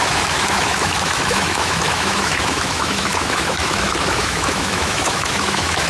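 A dense shoal of koi and goldfish splashing and churning at the pond surface as they feed: a steady watery patter full of many small, sharp splashes.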